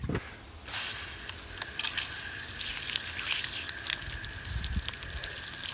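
Waterport Day Tank's shower nozzle spraying water that splashes over hands and patters onto the ground. The steady spray hiss starts suddenly about a second in.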